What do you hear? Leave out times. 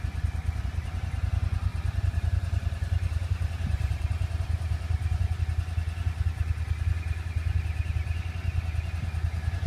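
Kawasaki Teryx 4 750 side-by-side's V-twin engine idling steadily.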